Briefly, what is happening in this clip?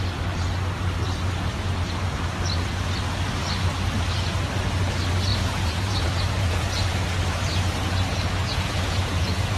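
Outdoor ambience: a steady low rumble, with small birds chirping in short, scattered high notes throughout.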